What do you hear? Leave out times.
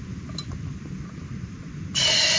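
Water being poured into a cooking pot on a methylated-spirit camping stove.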